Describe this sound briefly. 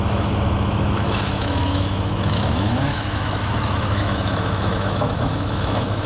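Caterpillar 330D L excavator's diesel engine running steadily, with a few sharp knocks as the bucket strikes the concrete sound wall.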